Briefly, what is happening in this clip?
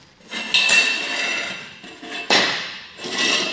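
Hand tools on the rusty steel parts of a BBQ smoker being taken apart. A few sharp metal clicks come first, as a pin is worked out of a wheel hub.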